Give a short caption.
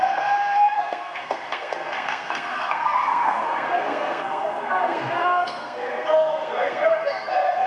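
Live sound of a basketball game in an echoing gym: spectators' voices calling and talking throughout, with the thuds of a basketball bouncing on the floor.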